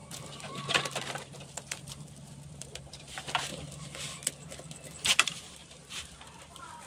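Dry sticks and straw being handled and pushed into a wood cooking fire, with scattered snaps and clicks, the loudest about half a second in and again near five seconds in.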